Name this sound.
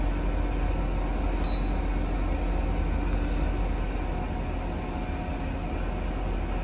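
vehicle interior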